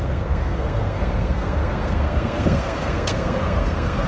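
Steady low rumble of road traffic passing nearby.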